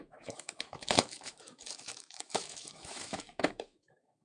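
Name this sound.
shrink wrap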